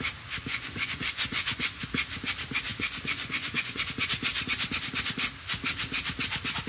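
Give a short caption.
A small hand tool scrubbing quickly back and forth on watercolour paper: fast, faint scratching strokes in spells.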